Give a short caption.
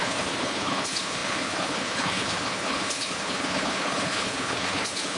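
HMK1600 corner-spout doypack filling and sealing machine running: a steady mechanical hum with several steady tones, cut through by sharp clacks in an even cycle.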